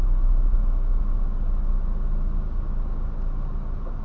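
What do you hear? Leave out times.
Car driving slowly, heard from inside the cabin: a steady low rumble of the road and engine.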